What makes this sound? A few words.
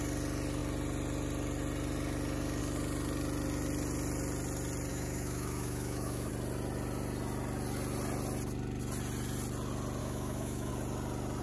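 pressure washer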